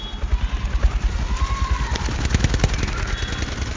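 Young sun conure flapping its wings close to the microphone: a rapid, irregular flutter of clicks and wing beats, densest a couple of seconds in.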